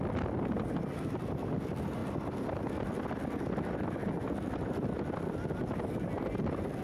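Wind rushing over the microphone of a moving motorcycle, with the motorcycle's engine and road noise underneath.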